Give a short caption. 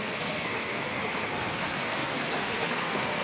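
Shallow forest stream rushing over rocks and fallen branches in small cascades: a steady rush of water.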